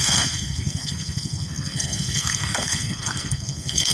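Muddy water trickling and splashing as hands dig through mud in a shallow drained pond, with a short sharper splash at the start and a louder cluster of splashes near the end.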